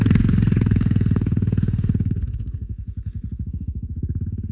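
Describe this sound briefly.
Yamaha XT 600 single-cylinder four-stroke enduro engine running with a distinct rapid beat as the bike climbs over an embankment step and rides off.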